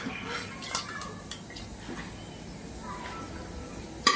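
Metal ladle knocking and scraping against a pressure cooker and a steel kadai while boiled chicken and potato pieces are ladled across: a few light clinks early, then a louder clatter near the end.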